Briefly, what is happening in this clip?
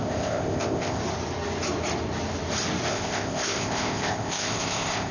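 Relays of an electromechanical crossbar telephone switch clicking and clattering irregularly as the switch works, over a steady low hum.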